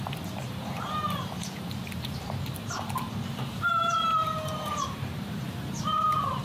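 Four short, high animal calls, each a pitched cry that bends in pitch, the longest and loudest about three and a half seconds in, over a low steady hum.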